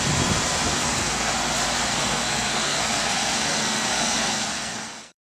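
Outdoor HVAC condensing unit running: a steady rush of air from the condenser fan over a low, even hum. It fades and cuts off near the end.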